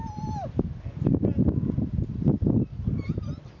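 Dolphin calling above the water: a squeaky whistle at the start that holds its pitch for about half a second and then drops, and a shorter call near the end, over a steady low rumble.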